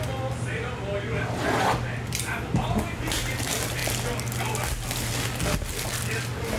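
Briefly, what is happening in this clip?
Foil wrapper of a trading-card tri-pack crinkling and tearing as it is opened and handled, in several short bursts, with occasional clicks of cards and packs being handled. A steady low hum runs underneath.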